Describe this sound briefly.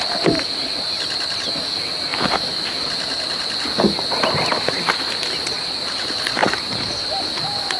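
Steady high-pitched drone of forest insects, with a few sharp clicks and knocks.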